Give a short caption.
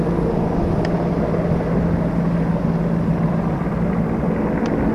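News helicopter flying nearby: a steady rotor and turbine drone with a humming tone, slowly growing louder as it approaches.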